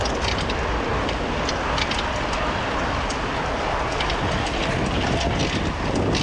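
Steady rush of wind on the microphone and tyre-on-road noise from a bicycle being ridden on a street, with scattered small clicks and rattles throughout.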